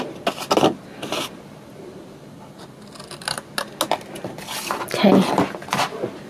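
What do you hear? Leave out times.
Craft paper snips cutting through card in several quick runs of short, sharp snips, with pauses between the runs.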